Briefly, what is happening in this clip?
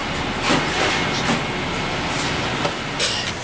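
Steady kitchen background rumble and hiss.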